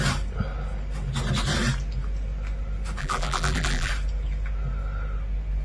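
Knife blade scratching through the rough skin of a dogfish as it is cut behind the head, in about three short faint strokes, with a sharp tap near the end.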